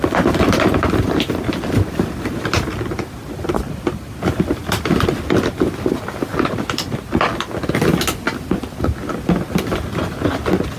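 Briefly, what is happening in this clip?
Thin plastic packaging crinkling and rustling as toy parts are unwrapped by hand, with irregular small clicks and taps throughout.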